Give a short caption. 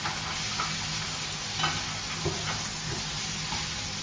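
Frozen stir-fry vegetables and nuts sizzling in oil in a frying pan while being stirred with a spatula. A steady hiss runs throughout.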